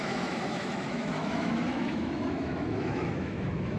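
Loud, steady jet-engine noise of a Dassault Rafale fighter's twin turbofans as the jet passes low overhead on its landing approach.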